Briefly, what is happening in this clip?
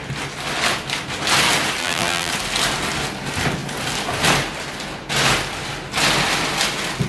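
Protective plastic wrap rustling and crinkling steadily as it is pulled off the back of a large flat-screen TV, with a few light knocks.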